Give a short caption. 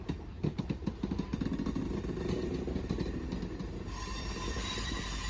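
Passenger cars of a train rolling past close by: a steady rumble of wheels on rail.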